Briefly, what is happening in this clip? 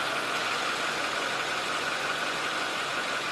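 An engine idling steadily, a constant hum with an even hiss over it.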